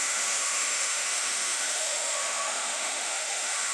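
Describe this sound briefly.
Handheld hair dryer blowing steadily: a constant rushing hiss of air with a thin steady whine from its motor.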